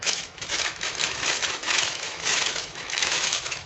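Wooden rolling pin worked back and forth over shortcrust pastry dough between two sheets of baking paper: the paper crinkles and rustles in a swish with each stroke, several strokes in a row.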